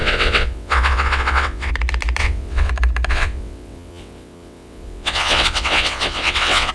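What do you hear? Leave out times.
Typing on a TM680 mechanical keyboard with an aluminium plate, Akko CS Rose Red linear switches and Cherry-profile keycaps: fast runs of keystrokes in several bursts.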